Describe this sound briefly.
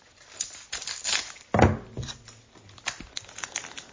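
Foil wrapper of a Panini Mosaic NFL trading-card pack crinkling in irregular bursts as it is handled and torn open.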